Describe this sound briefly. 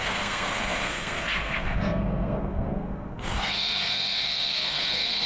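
Steady hiss of gas blowing from a robot-held fiber laser cutting head as it works along a steel frame rail, over a steady low hum.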